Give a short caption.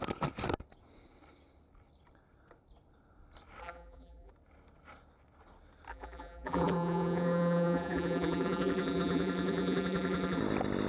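Stihl FS 55 brush cutter's small two-stroke engine being started.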